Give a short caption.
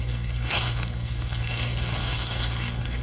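Dry lemongrass stalks and leaf litter rustling as a clump is pulled and cut by hand with a knife.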